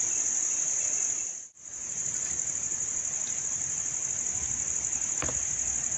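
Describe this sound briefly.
A chorus of insects droning steadily at a high pitch.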